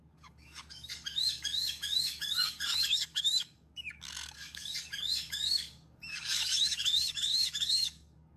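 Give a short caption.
Pet caiques screaming.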